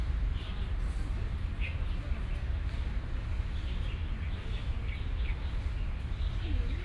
Yangpu Park, Yangpu District - Birds sound
Sitting under a tree, Birds singing, Binaural recording, Zoom H6+ Soundman OKM II